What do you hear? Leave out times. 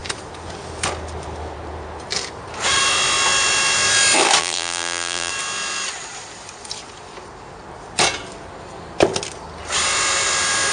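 Electric hydraulic log splitter.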